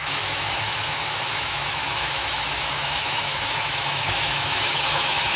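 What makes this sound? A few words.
frying food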